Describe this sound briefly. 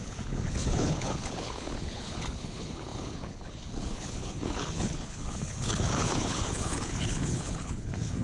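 Wind rushing over the camera microphone while ski-touring skis hiss through deep powder snow in a fast descent.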